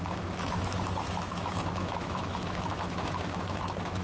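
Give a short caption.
Many horses' hooves clip-clopping on asphalt at a walk, a dense run of overlapping hoofbeats from a line of riders passing, over a steady low hum.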